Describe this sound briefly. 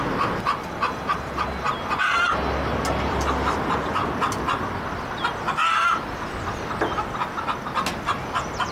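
Chickens clucking.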